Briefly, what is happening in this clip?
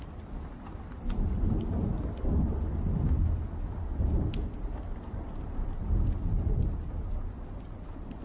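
Wood logs burning in a fireplace, crackling with scattered sharp pops over a low rumble of the fire.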